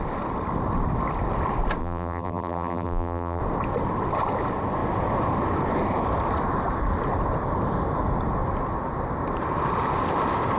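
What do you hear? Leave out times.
Ocean surf washing and churning close around the wader's legs, with wind buffeting the microphone. There are brief louder bumps throughout.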